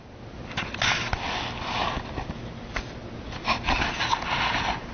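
Handling noise from a body-worn camera being moved: rustling and scraping, with a sharp click about a second in and a few fainter clicks after.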